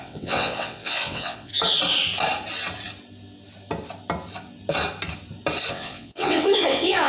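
Metal spoon scraping and stirring flour and butter in a metal saucepan, a run of quick scrapes against the pan, then a pause and a few more strokes. The flour is being fried in butter: the roux stage of a white sauce.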